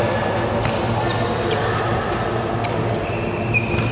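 Badminton rally on an indoor court: several sharp racket hits on the shuttlecock and short high squeaks of shoes on the court floor, over a steady low hum of the hall.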